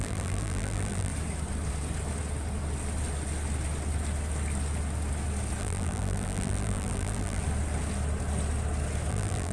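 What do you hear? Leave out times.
Large motor ship's engines running with a steady low drone as the vessel passes close by.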